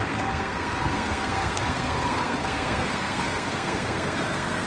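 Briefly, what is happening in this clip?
Steady city street noise of road traffic, with a faint high tone that comes and goes.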